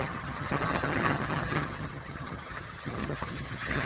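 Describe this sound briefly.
Wind rushing over the microphone of a camera carried by a skier at speed, mixed with the hiss of skis carving on groomed snow. The rush swells and fades repeatedly through the turns.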